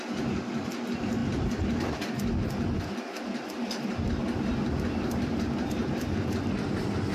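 Barber's shears snipping repeatedly, cutting hair over a comb: a string of short, crisp clicks, with one sharper click about two seconds in, over a steady low hum.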